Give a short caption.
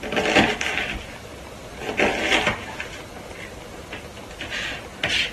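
Kitchen knife chopping an onion finely on a plastic chopping board: quiet, quick taps of the blade on the board in a few short bursts.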